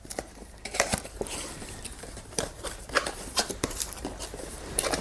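A paperboard perfume box being opened by hand, its flaps pulled open and unfolded: irregular rustling and scraping of card with sharp clicks, busier near the end.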